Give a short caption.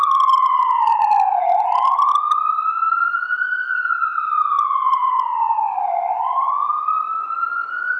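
Emergency vehicle siren in a loud wail.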